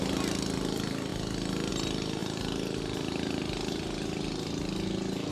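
An engine running steadily, a low pitched hum with a fast even pulse.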